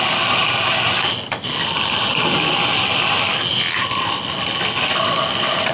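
Hand-held immersion blender running steadily in a bowl of strawberries and milk, churning the liquid. It dips briefly about one and a half seconds in, then cuts off abruptly near the end as it is switched off.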